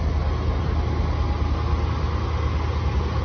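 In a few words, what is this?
truck engine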